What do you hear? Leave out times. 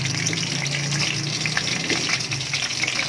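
Breaded pork chop frying in hot oil in a pan.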